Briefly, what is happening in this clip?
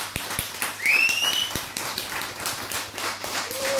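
Amplified experimental noise performance.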